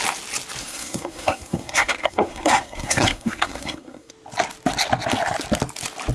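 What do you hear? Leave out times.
Plastic shrink-wrap crinkling and tearing and cardboard rustling as a sealed trading-card hobby box is cut open and unwrapped, in irregular bursts of handling noise with short pauses between, over a faint steady hum.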